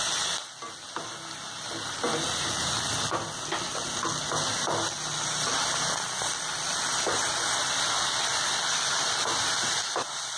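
Chennangi (coffee senna) leaves and tamarind frying in oil in a non-stick pan: a steady sizzle that dips briefly just under a second in, with scattered sharp ticks as a wooden spatula stirs them.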